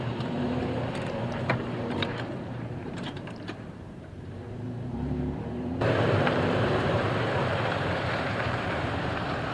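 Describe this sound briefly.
Toyota Tacoma pickup driving on a dirt track: engine running with tyres on dirt and gravel.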